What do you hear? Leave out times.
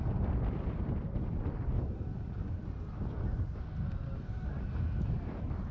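Wind buffeting an action camera's microphone while riding a bicycle in city traffic: a steady low rumble.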